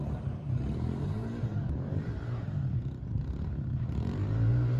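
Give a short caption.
A new Honda motocross bike's four-stroke engine running and being revved.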